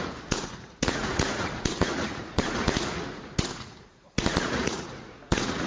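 Aerial fireworks bursting overhead: a rapid series of sharp bangs, about two a second, with crackling between. There is a brief lull about three and a half seconds in, then the bangs resume.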